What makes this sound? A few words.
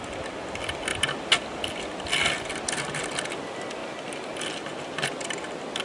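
elk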